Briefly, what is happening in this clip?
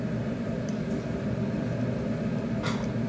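Steady hum of a kitchen appliance's fan running, with a few faint clicks and taps of bowls being handled.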